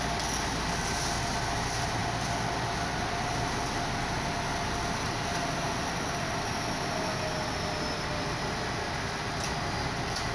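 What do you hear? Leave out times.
Odakyu Odawara Line commuter train heard from inside the carriage while running: a steady rumble of wheels on track, with a faint whine that slowly shifts in pitch and a few sharp clicks.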